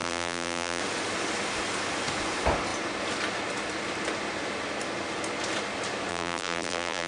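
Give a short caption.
A plastic bag of pancake mix crinkling and rustling as it is handled and closed, over a steady hiss.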